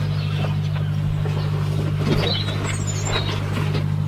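Small birds chirping a few times, mostly around the middle, over a steady low hum.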